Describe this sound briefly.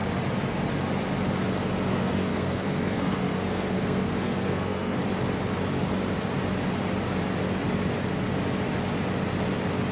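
Electric blower fan keeping a bouncy castle inflated: a loud, steady rush of air with a low motor hum under it.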